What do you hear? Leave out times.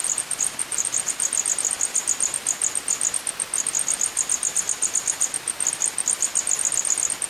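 Crickets chirping in rapid, even pulses.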